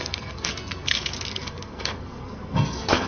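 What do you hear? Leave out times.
A bird-like chirp over the title card: a steady whistle-like tone.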